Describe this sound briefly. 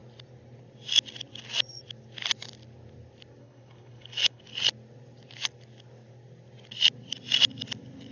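Plastic toy knife cutting apart toy vegetables whose halves are held together with hook-and-loop fastener, and the plastic pieces knocking together: more than a dozen short, sharp rasps and clicks at uneven intervals, over a faint steady low hum.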